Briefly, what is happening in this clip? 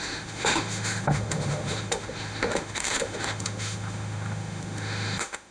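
Hands handling a foam model airplane and working it with a small hand tool: scattered light clicks and taps over a steady low electrical hum.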